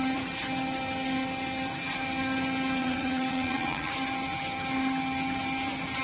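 CNC oscillating-knife cutting machine cutting cardboard: a low buzz that breaks off briefly every second or two, over a steady mechanical whine.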